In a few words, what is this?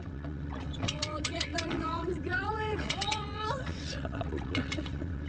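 trailer winch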